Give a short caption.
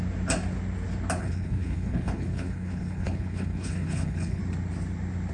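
Scattered light clicks and taps as hoses and brass fittings are handled on top of an aluminum fuel cell, over a steady low hum.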